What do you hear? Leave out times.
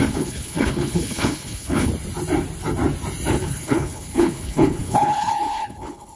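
Two steam tank locomotives moving off together at the head of a train.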